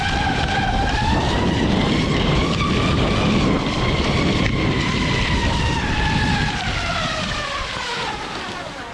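Fish-scale pattern on the base of a waxless cross-country ski buzzing against the snow on a downhill glide: a loud whine over a steady hiss. Its pitch follows the ski's speed, climbing over the first few seconds, then sinking steadily until it fades out near the end. The whine is the drag of the scale pattern.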